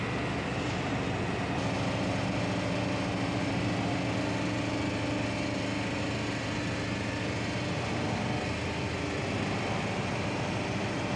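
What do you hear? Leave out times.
Industrial peanut deep-frying line running: electric drive motors and conveyor machinery making a loud, steady mechanical hum with a few constant tones.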